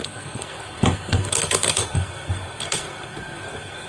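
A quick burst of sharp clicks, like typing on a computer keyboard, densest about one and a half seconds in and stopping about three seconds in.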